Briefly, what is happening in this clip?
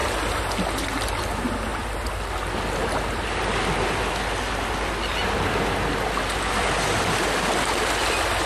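Small waves breaking and washing up onto a sandy beach. The surf rises and falls.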